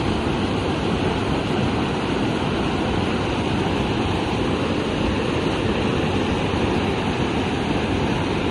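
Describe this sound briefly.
Fast-flowing, muddy river in spate, its water churning and rushing in a steady, unbroken sound.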